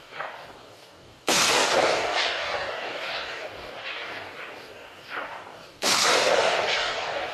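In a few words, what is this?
rifle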